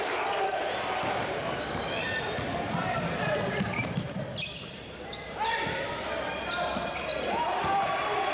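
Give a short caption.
Basketball game sound in a large, echoing gymnasium: a ball bouncing on the hardwood court among indistinct voices of players and spectators.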